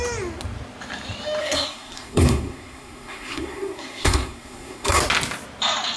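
A one-year-old's short babbling sounds and little squeals, broken by three sharp knocks, the loudest about two seconds in.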